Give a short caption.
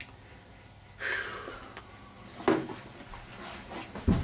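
Close handling noise.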